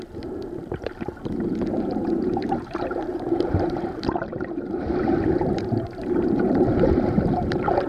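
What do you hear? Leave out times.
Muffled underwater water noise heard through a waterproof camera held under the surface.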